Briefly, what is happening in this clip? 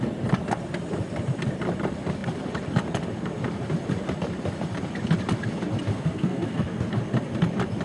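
Miniature railway train running along the track, its small open carriages rumbling steadily with frequent sharp clicks from the wheels over the rail joints.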